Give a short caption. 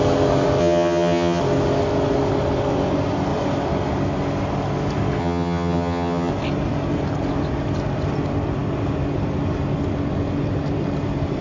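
Low, steady engine drone from a cargo ship and the small boat alongside it: a hum of a few steady tones that slowly grows fainter.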